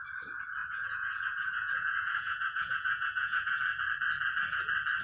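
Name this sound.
frog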